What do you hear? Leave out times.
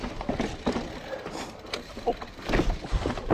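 Mountain bike clattering over rough trail: irregular knocks and rattles as it hits rocks and roots, some of them sharp and loud.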